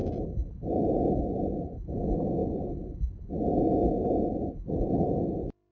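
Auscultation recording of normal tracheal breath sounds: breathing in and out in phases of about a second each, with short gaps between them. It cuts off about five and a half seconds in.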